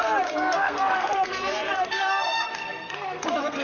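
Several voices shouting and calling over each other on an outdoor football pitch, with a steady high-pitched sound held for about a second midway.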